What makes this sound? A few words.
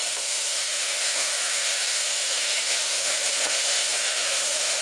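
frying food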